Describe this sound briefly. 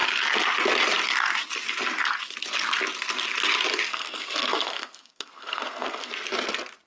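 Dry soap being crushed and crumbled by hand: a thin soap box packed with rolled soap curls crackling and crunching into flakes. It comes in three long spells of dense crackling.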